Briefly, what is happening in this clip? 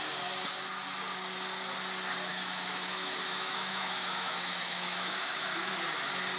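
A FIRST Robotics competition robot's electric rope-climber winch running, a steady motor-and-gearbox whine as it winds the rope onto its spool and hauls the robot up off the floor.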